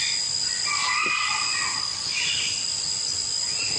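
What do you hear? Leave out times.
Forest evening ambience: a steady high insect drone with scattered bird calls and a few short low thumps.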